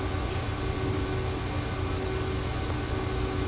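Steady room tone: a low hum with an even hiss over it.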